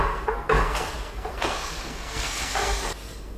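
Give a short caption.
Household clatter of a wooden high chair and its tray being handled and wiped down: irregular knocks and bumps of wood.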